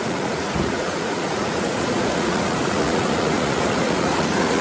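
Shallow river water rushing and rippling over rocks in a steady stream.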